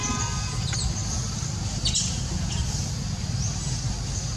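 A vehicle horn's long steady tone ending under a second in, over a steady low rumble. A few short high chirps follow, the clearest about two seconds in.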